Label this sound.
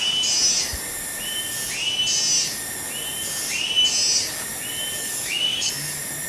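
animal call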